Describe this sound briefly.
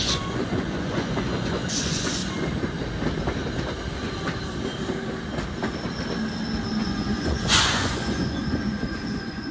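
Approaching NJ Transit push-pull train sounds its multi-tone horn in three blasts.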